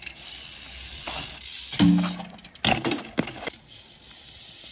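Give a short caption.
BMX bike being ridden: the rear hub's ratchet clicking, with several sharp knocks of the bike hitting and landing.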